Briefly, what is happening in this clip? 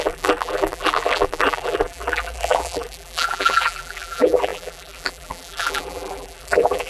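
A person chewing and crunching raw leafy greens, with many sharp snaps and clicks as stems are broken off by hand.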